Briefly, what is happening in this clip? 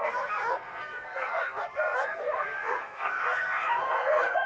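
Many harnessed sled dogs barking, yelping and howling together in a continuous, overlapping chorus.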